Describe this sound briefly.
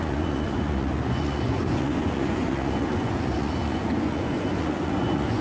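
Steady city street traffic noise, a constant low rumble of road vehicles with no single event standing out.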